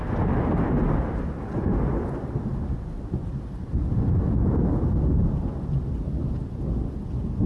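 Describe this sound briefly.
Thunder rolling over steady rain.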